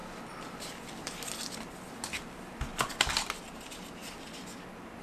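Paper inserts and the cardboard packaging of an Apple AirPods Pro box being handled, giving light taps and clicks, with a short cluster of sharper clicks about two and a half seconds in.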